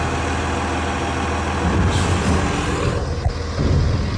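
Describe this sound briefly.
Diesel engine of a side-loading garbage truck running.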